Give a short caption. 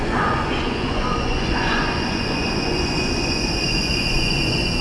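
Passenger coaches of an Intercity express rolling slowly past along a platform.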